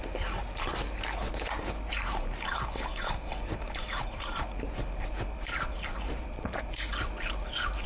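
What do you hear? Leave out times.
A person biting and chewing slushy ice: a run of sharp, irregular crunches.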